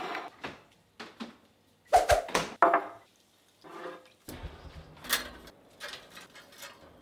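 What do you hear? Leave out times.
A series of separate knocks, clunks and scrapes from handling food, a gas grill with a smoker box and a wooden board.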